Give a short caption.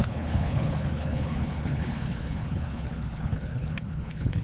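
A 1998 Chevrolet 2500 pickup's 5.7-litre V8 engine running steadily.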